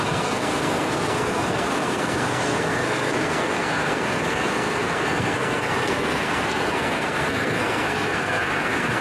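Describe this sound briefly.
Steady rumble of heavy trucks' engines idling, with a constant low hum underneath.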